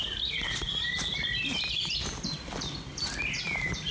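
A songbird singing a long, warbling phrase for the first two seconds or so, with more short notes near the end, over scattered light footsteps on a woodland dirt path.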